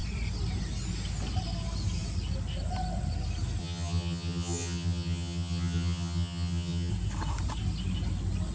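Outdoor background noise: a steady low rumble, with a few faint, short bird chirps about three and a half to four and a half seconds in.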